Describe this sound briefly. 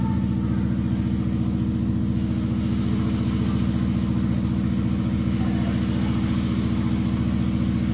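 A steady low mechanical hum runs throughout. Over it, hot cooking oil sizzles louder in two spells as battered potato slices are lowered into the pot to fry.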